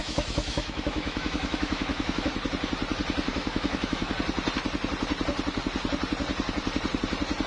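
Engine of a portable circular-saw sawmill running steadily with a rapid, even beat while a log is pushed through the spinning circular blade for a lengthwise cut.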